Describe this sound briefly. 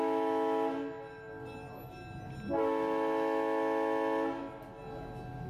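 Two long blasts of a locomotive's multi-note warning signal, sounding a steady chord.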